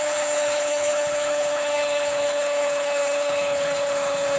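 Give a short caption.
A football commentator's long, held shout of 'gol' on one steady, slowly falling note, celebrating a goal, over stadium crowd noise.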